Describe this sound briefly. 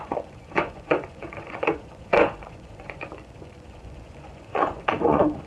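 Skincare products being unpacked from their small cardboard boxes: irregular rustling, scraping and tapping of packaging handled in the hands.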